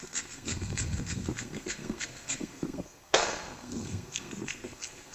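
Salt and pepper being dispensed from spice containers over acorn squash halves: a run of quick dry clicks, several a second, with one louder knock a little past halfway, as of a container set down on a wooden cutting board.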